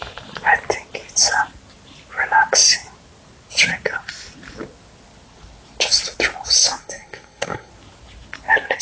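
A man whispering softly in short, broken phrases close to the microphone.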